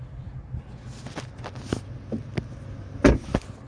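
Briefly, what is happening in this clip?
Car door handling.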